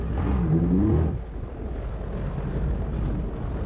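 Sea-Doo GTI 130 jet ski's four-stroke 4-TEC engine running at low speed, a steady low rumble mixed with water and wind noise, with a short rising rev in the first second.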